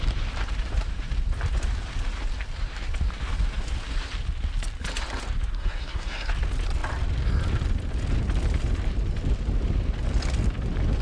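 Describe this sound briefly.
Heavy wind buffeting on a helmet-mounted action camera's microphone, riding down a dirt mountain-bike trail, a steady deep rumble mixed with tyre noise. Scattered knocks and rattles from the bike come through it as it runs over rocks and bumps.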